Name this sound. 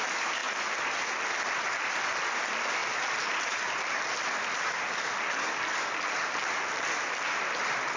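applause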